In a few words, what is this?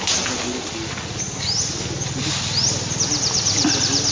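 bird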